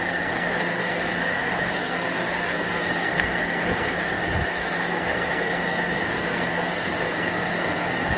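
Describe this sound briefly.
Handheld hair dryer running steadily: a rush of air with a steady high whine in it.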